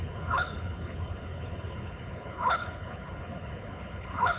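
Canada geese honking: three short honks about two seconds apart, over a steady low rumble.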